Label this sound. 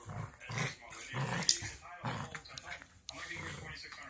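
dog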